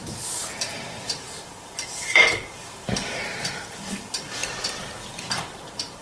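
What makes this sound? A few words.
ticking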